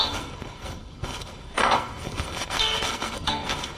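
Kitchen utensils and dishes clinking and knocking: four or so separate clinks, the loudest about two seconds in, some with a short ring.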